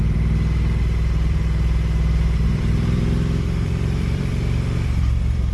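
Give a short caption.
Triumph Speed Twin 900's parallel-twin engine running under way, heard from the rider's seat. Its note holds steady for stretches.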